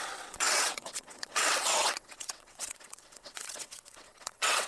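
Milwaukee M18 cordless electric chainsaw's motor winding down, falling in pitch, then three short noisy bursts, the last near the end.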